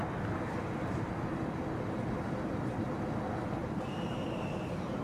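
Airbus A380's four jet engines running at go-around power as the aircraft climbs away after an aborted landing: a loud, steady rumble.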